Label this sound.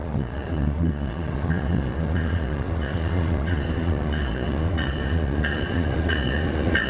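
passenger train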